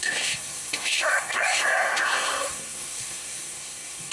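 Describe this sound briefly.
Metal spatula scraping and scooping minced pork in a hot wok, the meat sizzling, with several sharp scrapes against the pan.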